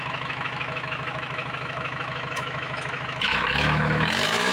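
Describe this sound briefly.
Mahindra 585 tractor's four-cylinder diesel engine idling steadily.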